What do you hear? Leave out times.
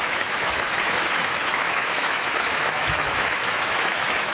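Concert audience applauding, the clapping breaking out all at once and continuing as a steady, dense ovation.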